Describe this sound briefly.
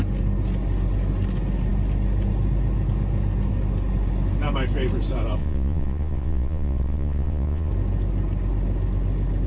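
Peterbilt 389 semi truck's diesel engine running at low speed as the truck creeps along, a steady low drone heard from inside the cab, with a few faint clicks.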